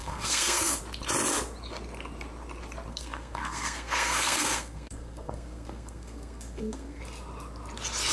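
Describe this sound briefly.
Close-miked eating of cold noodles and crunchy kimchi: steady chewing and crunching with many small clicks, and about six louder, noisier bites or slurps spread through.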